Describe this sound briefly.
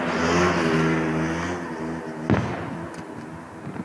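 Fireworks.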